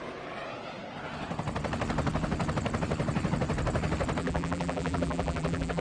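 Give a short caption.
Helicopter rotor chopping at a fast, even rate over a steady engine hum.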